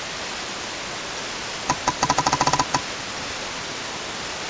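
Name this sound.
paintball marker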